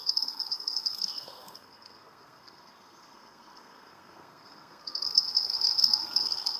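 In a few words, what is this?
insect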